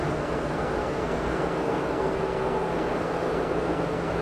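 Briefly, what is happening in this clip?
Alsthom diesel-electric locomotive running at a station stand.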